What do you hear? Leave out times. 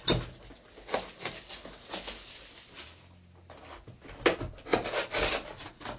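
A box of Certified football card packs being handled on a tabletop: irregular knocks and taps, with crinkling of the foil-wrapped packs as they are taken out and stacked.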